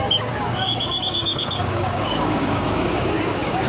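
Outdoor crowd of people talking over road noise, with a run of short high-pitched beeps in the first two seconds, quick ones in a rapid string.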